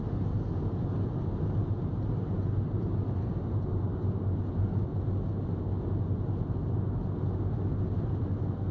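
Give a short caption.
Steady road noise heard inside a car's cabin while driving at motorway speed: tyre and engine hum with wind, unchanging throughout.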